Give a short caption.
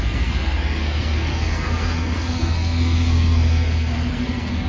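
Steady city traffic rumble.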